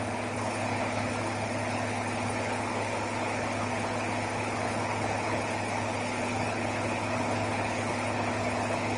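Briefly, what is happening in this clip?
Niigata (IHI) 13.3-litre turbocharged, intercooled six-cylinder railcar diesel engine running steadily on a test bench.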